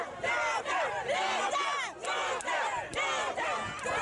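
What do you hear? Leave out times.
A dense crowd of party supporters shouting and cheering, with many excited voices overlapping loudly.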